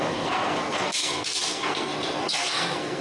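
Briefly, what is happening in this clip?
Hammering during house building.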